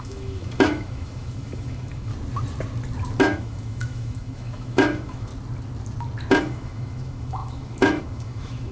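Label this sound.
water drip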